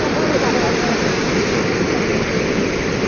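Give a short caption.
Muddy floodwater rushing and cascading through a breach in an earthen river embankment: a steady, loud, churning rush of water with no let-up.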